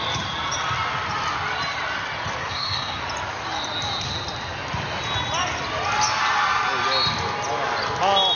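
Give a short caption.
Echoing din of a large indoor volleyball hall: steady chatter of spectators and players, with volleyballs being struck and bouncing several times and short high squeaks scattered throughout.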